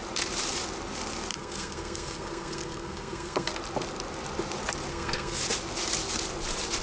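Honeybees buzzing steadily around an open hive, with scattered clicks and rustles and one sharp knock about three and a half seconds in.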